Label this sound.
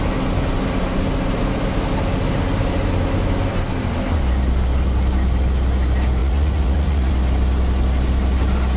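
truck engine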